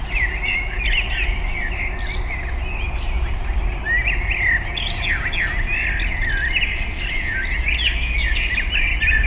04:00 Brno, Lužánky - early spring morning, park ambience
(remote microphone: AOM5024HDR | RasPi2 /w IQAudio Codec+)